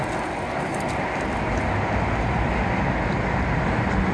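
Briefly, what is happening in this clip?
Steady outdoor rumble and hiss of distant road traffic, with wind buffeting the microphone.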